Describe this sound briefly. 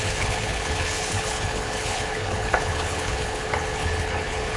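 Chicken pieces, chillies and onion sizzling in a wok while a wooden spatula stirs and turns them, tapping and scraping against the pan now and then. A faint steady tone runs underneath.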